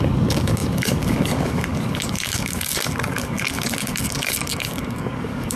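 Foil wrapper of an Upper Deck hockey card pack crinkling in the hands as it is torn open, in short irregular crackles.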